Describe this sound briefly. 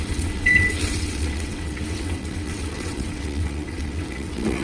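Metal spoon stirring tomato sauce in a frying pan.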